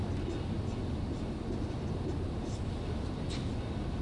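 Steady low background rumble, with a few faint short strokes of a marker writing on a whiteboard.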